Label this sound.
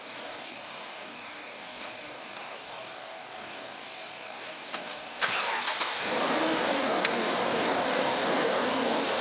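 truck engine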